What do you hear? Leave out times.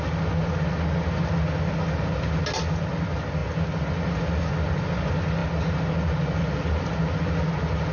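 Kitchen cooking sounds over a steady low mechanical hum: a few sharp clinks of utensils against a stainless pan and bowl as glass noodles are added.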